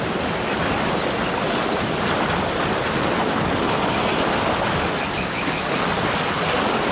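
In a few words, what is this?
wind and water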